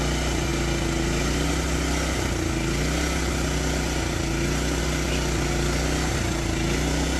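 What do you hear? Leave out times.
Yamaha EF2800i inverter generator's single-cylinder engine running steadily, warmed up, at close range.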